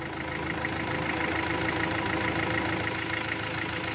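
An engine idling steadily, with a faint regular ticking in its sound.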